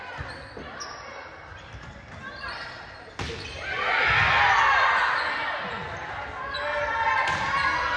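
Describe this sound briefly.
Volleyball rally in a school gymnasium.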